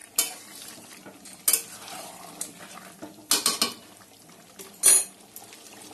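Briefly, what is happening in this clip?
Spatula stirring and scraping chicken curry and potatoes in a metal karahi, with irregular clanks against the pan over a steady sizzle of frying. The meat is being fried down in its masala (kosha) until the oil separates.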